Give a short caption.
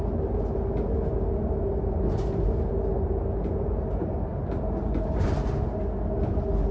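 Inside the lower deck of a Scania K280UD double-decker bus cruising at speed.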